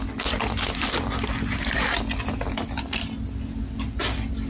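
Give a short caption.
Foil wrapper crinkling and tearing as fingers peel it off a chocolate ball.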